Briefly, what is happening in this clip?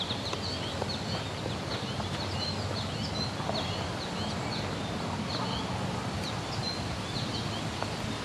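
Small birds chirping in short, scattered high notes over a steady low background rumble.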